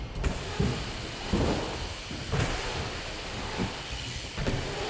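BMX bike tyres rolling around a skate bowl: a steady hiss, with a few faint knocks.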